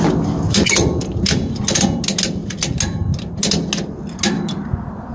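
Ratchet strap's ratchet being worked by hand to tighten the webbing, its pawl giving sharp, irregular clicks from about half a second in until near the end.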